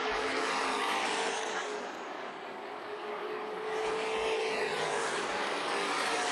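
Engines of a pack of racing pickup trucks running on an oval short track, a steady drone that dips briefly about two and a half seconds in and swells again as the trucks come round.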